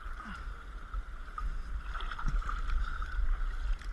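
Floodwater in a fast-flowing creek rushing and splashing around a camera held at the water surface, with a heavy low rumble of water buffeting the microphone.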